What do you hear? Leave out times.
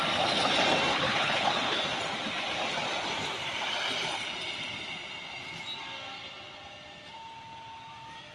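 A two-tone level-crossing alarm alternates between a higher and a lower note.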